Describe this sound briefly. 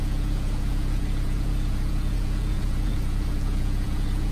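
SUV engine idling with a steady low hum, with three short clicks.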